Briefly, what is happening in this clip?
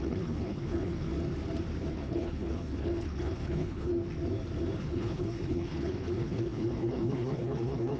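1990 Kawasaki JS550SX stand-up jet ski's two-stroke engine running at speed through its Coffman half-pipe exhaust, holding a steady pitch.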